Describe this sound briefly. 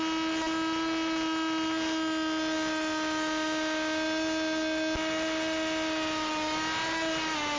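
Motor and propeller of a radio-controlled Super Cub model plane, heard from on board as a loud, steady buzzing whine.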